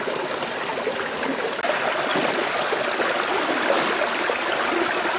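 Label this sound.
stream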